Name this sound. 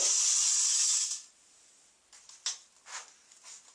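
power drill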